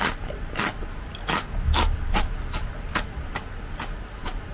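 Close-up chewing of a crunchy Peyoung hot yakisoba-flavour rice cracker (senbei): a quick, even run of sharp crunches, about two or three a second.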